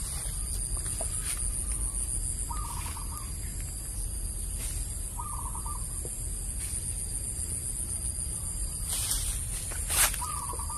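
A chicken clucking in the background: four short calls about three seconds apart, over a steady high-pitched hiss, with a couple of knocks near the end.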